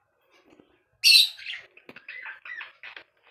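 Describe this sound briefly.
Pet budgerigars chattering and squawking in bursts, with wing flutters as one bathes in a water bowl.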